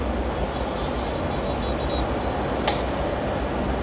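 Steady in-car background noise picked up by a dashcam in slow city traffic: a low engine and road hum under an even hiss, with one sharp click about three seconds in.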